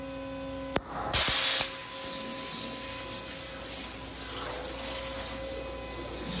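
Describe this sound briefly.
Flow CNC waterjet cutting metal sheet: the high-pressure jet gives a steady loud hiss.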